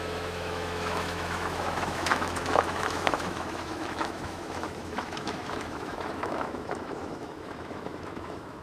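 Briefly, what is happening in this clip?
A Toyota Prius pulling away down a gravel road. A steady low hum and the crackle of tyres on gravel, with scattered sharp crunches, fade gradually as the car drives off.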